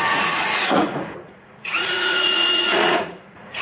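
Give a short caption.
Cordless drill/driver driving screws into a plywood board: eight short runs of the motor, each rising in pitch as it spins up.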